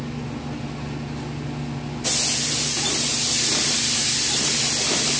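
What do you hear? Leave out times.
Juki industrial sewing machine stitching vinyl over foam, with a low steady hum.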